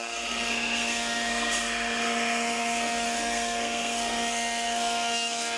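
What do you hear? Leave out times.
Kity 636 jointer-planer running, its cutterhead planing a wooden board as it is pushed across the jointer table.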